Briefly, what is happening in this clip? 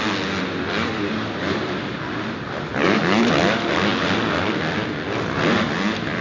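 Several motocross dirt bike engines revving hard during a race, their pitch climbing and dropping with the throttle.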